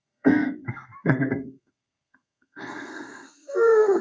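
A man laughing in three short bursts, then a quieter breathy stretch and another burst of laughter near the end.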